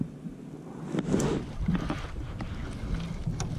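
Wind rumbling on the microphone, with scattered knocks and handling noise from a kayak, loudest about half a second in, as a hooked bass is fought.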